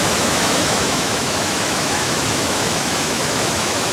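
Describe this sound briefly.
Whetstone Brook in flood, its turbulent brown floodwater rushing and churning in a steady wash of noise.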